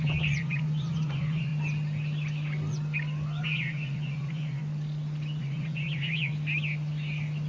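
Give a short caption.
Many small birds chirping and calling, with short high chirps scattered all through, over a steady low hum.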